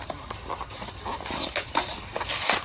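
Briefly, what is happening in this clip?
Small cardboard box being handled and opened by hand.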